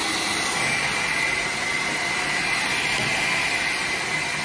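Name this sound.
hair dryer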